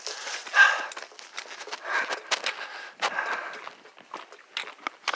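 A hiker's footsteps on the trail, roughly one step a second, with small clicks and rustles of gear.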